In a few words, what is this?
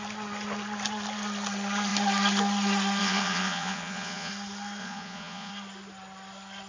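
RC boat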